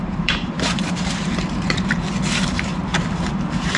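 Plastic bottle of cleaning alcohol being opened and handled: a sharp click about half a second in, then scattered light clicks and taps and a brief soft hiss near the middle, over a low steady hum.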